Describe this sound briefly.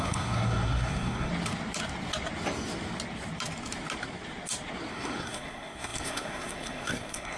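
Scattered small clicks and taps from handling an opened Makita 18V battery pack's plastic housing and replacement circuit board.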